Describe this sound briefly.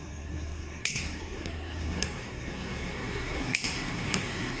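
Red disposable flint lighter being struck.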